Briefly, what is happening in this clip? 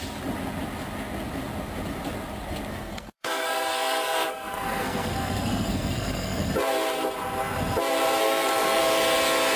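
A CSX diesel locomotive rumbling past. After a cut, a diesel locomotive horn sounds in two long blasts.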